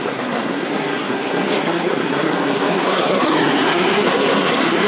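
Engine drone of passing road traffic: a steady hum that grows louder from about halfway through.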